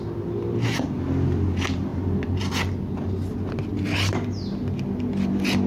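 Folding knife blade slicing a sheet of paper in short rasping strokes, about one a second, with a quick double stroke a little past the middle. The blade is not too sharp, so it rasps and tears through the paper rather than cutting it cleanly. A steady low hum sits under it.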